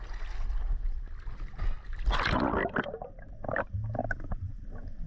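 Sea water splashing and gurgling around a diver's camera, with scattered knocks and a louder rush about two seconds in.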